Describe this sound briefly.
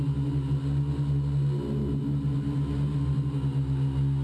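A quadcopter's electric motors and propellers hum steadily and loudly, heard up close from a camera on the frame.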